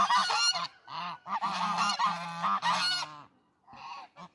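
A flock of domestic geese honking, many calls overlapping at once. The honking drops away about three and a half seconds in, and a few short honks follow near the end.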